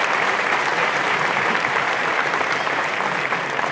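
Large audience applauding, a dense and steady clapping that eases slightly toward the end.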